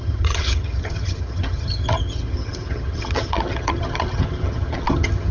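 Mallet knocking a plastic center cap onto a trailer wheel's hub: a series of sharp, irregular taps, several a second apart. The cap is too big for the hub and is not seating.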